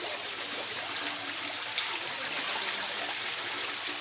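Steady rush and splash of water, with small splashes scattered through it.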